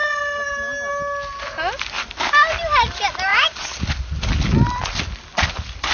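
Rooster crowing: the long held final note of the crow, which ends in a slur about one and a half seconds in.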